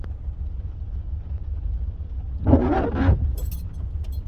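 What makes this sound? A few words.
car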